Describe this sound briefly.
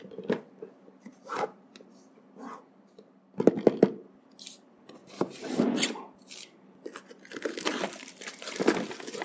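Unboxing sounds.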